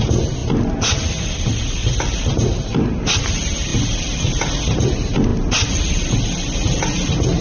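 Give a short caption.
Semi-automatic fold-over labelling machine for straws and candy sticks cycling.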